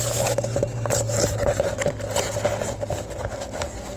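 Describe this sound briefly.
Paper padded cushion mailer being handled and pulled open.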